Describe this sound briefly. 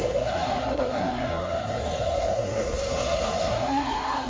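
FPV racing quadcopter's brushless motors and propellers whining, the pitch swooping up and down constantly with the throttle and dropping sharply several times where the throttle is chopped. A steady low rush of air runs underneath, as heard from the drone's onboard camera.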